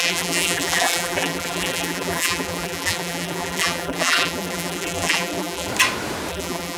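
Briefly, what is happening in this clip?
Metal spackle knife scraping and clicking against a tile as tile adhesive is spread onto its back.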